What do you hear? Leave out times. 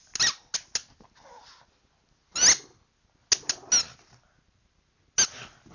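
Rubber squeaky ball squeezed in a Boston terrier's jaws as it chews: a dozen or so short, high squeaks in irregular bunches.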